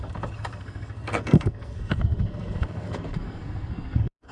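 Knocks and clicks as a just-caught fish and the fishing tackle are handled in a wooden boat, over a steady low engine hum. The sound drops out for a moment near the end.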